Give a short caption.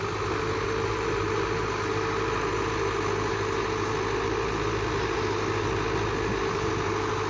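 Komatsu PC71 mini excavator's diesel engine running steadily while it works its boom and bucket, with a constant humming tone over the engine noise.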